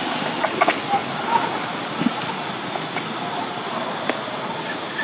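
Two short, sharp animal calls in quick succession about half a second in, over a faint steady drone of insects.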